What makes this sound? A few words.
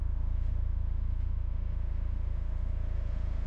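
car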